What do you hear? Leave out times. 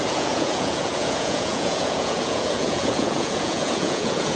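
Water spilling over the tops of wooden canal lock gates and splashing into the lock chamber below, a steady rushing without let-up.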